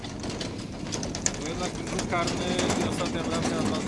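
Steady outdoor background noise with faint, distant voices a little past halfway.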